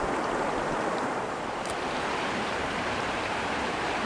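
Steady soft hiss of river water moving around a kayak on a calm stretch of current, with a faint tick about two seconds in.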